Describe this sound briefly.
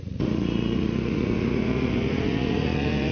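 Motorcycle engine under hard acceleration, its pitch climbing steadily.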